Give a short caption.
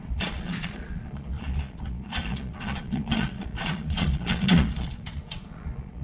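Irregular small metallic clicks and taps of nuts and bolts being handled and threaded on by hand while reassembling a GAST PCA-10 compressor head.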